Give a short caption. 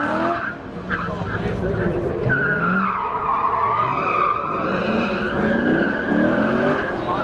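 Chevrolet C6 Corvette's V8 revving up and falling back again and again as it is driven hard through an autocross course, with tires squealing through the turns several times.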